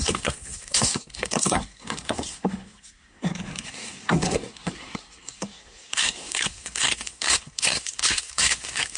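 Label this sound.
digging tool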